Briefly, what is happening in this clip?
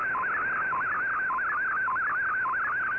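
Shortwave Radiogram MFSK picture transmission on 15770 kHz, heard through an Icom IC-R8600 in AM mode. It is a rapid, regular warbling data tone around one and a half kilohertz over band hiss: the signal Fldigi decodes into an image line by line.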